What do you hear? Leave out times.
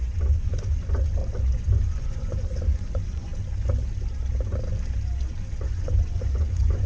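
Water lapping and sloshing against a boat's hull, with a steady low rumble and many small scattered knocks.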